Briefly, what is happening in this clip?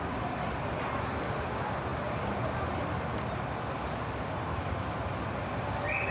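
Busy street ambience: a steady wash of road traffic with indistinct voices of people talking nearby.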